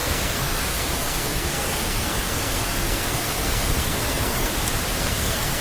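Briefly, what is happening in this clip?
Steady hiss of an open microphone's background noise, with no other clear sound.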